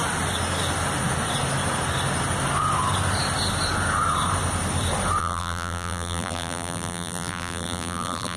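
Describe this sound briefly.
Crows cawing outdoors.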